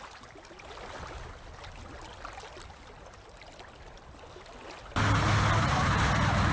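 Outdoor lakeside ambience at a cable water-ski lift: a steady rushing noise with a low hum starts suddenly about five seconds in. Before that there is only a faint hiss.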